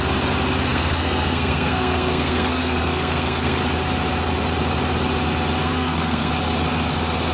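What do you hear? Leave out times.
Heavy diesel engines running steadily: a Cat E120B hydraulic excavator's engine close by, with six-wheel dump trucks driving on the site.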